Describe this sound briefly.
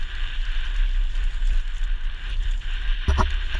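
Downhill mountain bike racing down a dirt forest trail, heard from a helmet camera: a steady rush of wind on the microphone and tyres on the dirt, with a few sharp knocks from the bike over bumps.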